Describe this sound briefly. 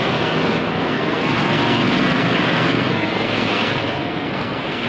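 Heavy city street traffic: many car engines running and passing in a dense, shifting din.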